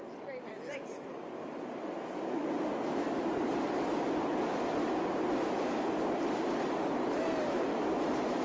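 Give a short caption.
Subway train passing through the station.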